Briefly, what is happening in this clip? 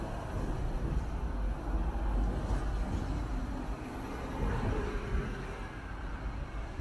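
Hong Kong electric double-decker tram running along its rails, heard from on board: a steady low rumble of wheels and running gear.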